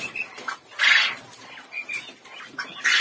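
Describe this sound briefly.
Young quails peeping in their cages.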